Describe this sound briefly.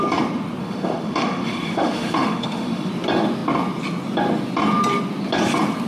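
Slotted spatula stirring chopped onion in a nonstick frying pan.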